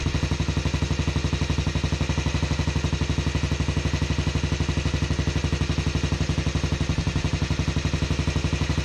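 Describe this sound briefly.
1954 Matchless G3/LS single-cylinder four-stroke engine idling, with a rapid, even exhaust beat. Oil has begun returning to the tank, so the oil system is circulating.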